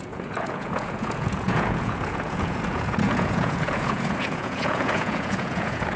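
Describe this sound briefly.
A wheeled stunt flying rig on casters rolling across a concrete floor: a steady rolling rumble with scattered clicks and knocks, slowly growing louder.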